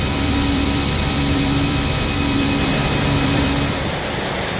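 Steady flight-deck noise of an Airbus A319 climbing after takeoff, with a low hum that comes and goes about once a second and stops about four seconds in.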